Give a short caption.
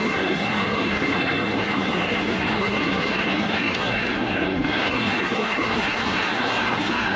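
Freight train of tank cars, boxcars and hoppers rolling past.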